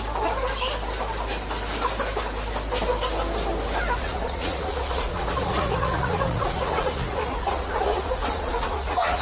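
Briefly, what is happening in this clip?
A house full of caged brown laying hens clucking and calling, many birds at once, over a steady low hum.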